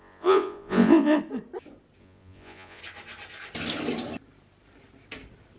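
A short vocal sound, then teeth being brushed with a toothbrush, a soft scratchy scrubbing, followed by a brief half-second burst of running water and a single click.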